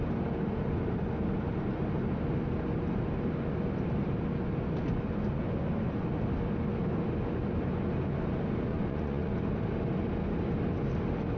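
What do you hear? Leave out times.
BMW E46 M3's S54 straight-six engine running steadily at cruising speed, heard inside the cabin together with constant tyre and road noise.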